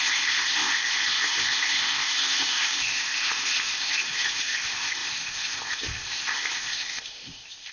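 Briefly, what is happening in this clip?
Battered shrimp frying in hot oil in a pan.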